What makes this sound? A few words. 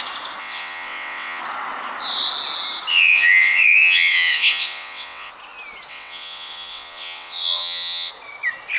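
songbird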